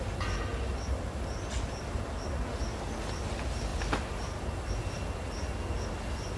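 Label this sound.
insect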